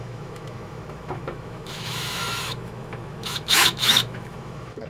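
Cordless drill driving a screw up into a ceiling skylight's trim in short trigger bursts, three loud ones close together a little before the end, over a steady low hum.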